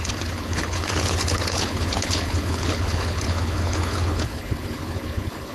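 A car engine idling steadily as a low hum, with plastic rustling and light clicks over it in the first couple of seconds.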